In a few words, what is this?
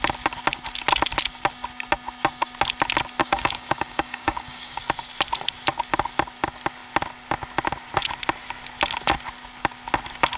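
mountain bike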